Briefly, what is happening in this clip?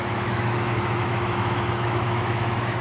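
Air purifier fan running steadily: an even rush of air with a low steady hum. It is running with its filter still sealed in its plastic cover.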